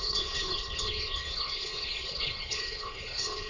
Tolmin, Slovenia - Cows with bells
Cows on pasture. Lom Uši pro, mixPreII
Slovenija, 25 June, 08:10